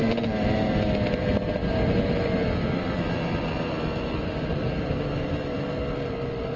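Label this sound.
dirt bike engine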